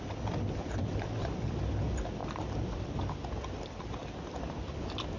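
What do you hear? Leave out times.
A dog eating from a wooden bowl, with irregular wet chewing, crunching and small clicks as it picks up and bites pieces of vegetables and meat.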